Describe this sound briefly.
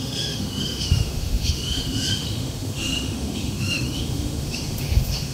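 Birds calling.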